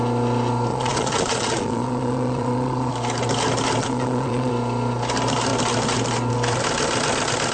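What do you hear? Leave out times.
Industrial sewing machine stitching a seam in upholstery fabric.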